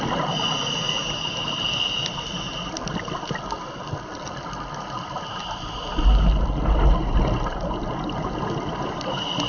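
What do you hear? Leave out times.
Scuba regulator breathing underwater.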